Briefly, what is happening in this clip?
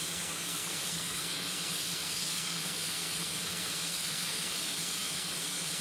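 Basler BT-67's twin Pratt & Whitney Canada PT6A-67R turboprop engines idling on the ground: a steady, loud turbine hiss over a low, even hum.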